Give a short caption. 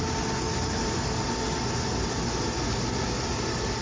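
Steady mechanical hum and hiss of background machinery, with faint steady tones and a couple of faint clicks.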